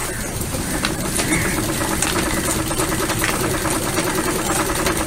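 Treadle sewing machine running steadily, a continuous stitching whirr that starts about half a second in, with a few light clicks over it.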